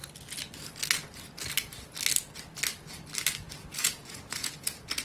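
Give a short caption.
Hand-twisted spice grinders ratcheting in rhythmic clicks.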